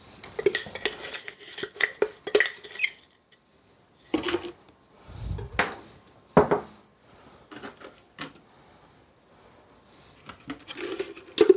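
Kitchen utensil clatter as sugar is measured with a metal scoop from a glass canister into a pot: scattered separate clinks and knocks of metal against glass and the pot, with one dull thump about halfway through and a quick run of clinks near the end.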